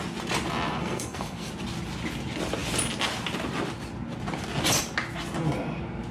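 Styrofoam packaging being handled: foam pieces rubbing, scraping and creaking against each other, with scattered knocks and one sharper knock about four and a half seconds in.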